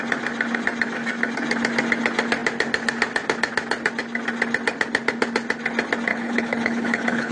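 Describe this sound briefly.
Mechanical power hammer pounding a red-hot steel spade blade in rapid, even blows, over the machine's steady motor hum.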